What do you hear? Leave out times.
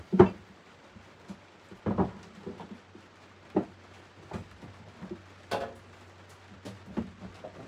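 Scattered light knocks and taps from handling a wooden nameboard and brush during painting, irregular and about a dozen in all.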